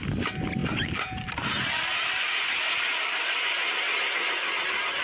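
Ice auger boring a fishing hole through lake ice: a rough, uneven first second and a half with sharp clicks as the blades bite, then a steady hiss of the blades cutting and throwing ice chips.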